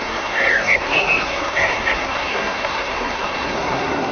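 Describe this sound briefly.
River water rushing steadily over rocks.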